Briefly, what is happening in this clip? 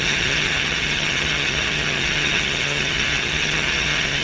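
Steady rush of airflow past a wing-mounted camera on a motorglider in flight, with a steady drone underneath, unchanging throughout.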